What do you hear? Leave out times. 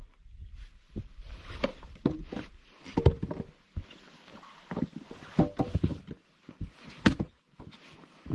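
Axe blows chopping into a firewood log: about a dozen sharp knocks at an uneven pace.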